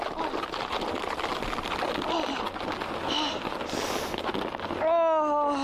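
Cheap plastic sled sliding and scraping fast over snow, a rough crackling noise full of small bumps and knocks. About five seconds in, a rider lets out a long yell that falls in pitch.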